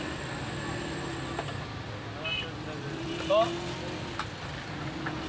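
Steady street background of road traffic with people's voices. A short, loud rising sound comes about three seconds in.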